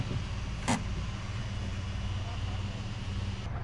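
Steady low hum of an idling car engine, heard from inside the car at the fuel pump, with one sharp click about a second in.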